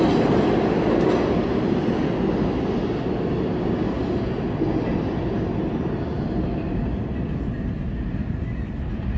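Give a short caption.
R160 subway train pulling out and running past along the platform, its steel wheels rumbling, with high, wavering squeal tones and a few gliding whines.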